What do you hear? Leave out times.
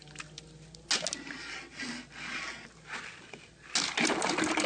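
Thin ice on frozen sea water being struck and broken with a wooden pole: a series of sharp cracks and splashes as the ice plates break and water sloshes through the gaps. The hits are irregular.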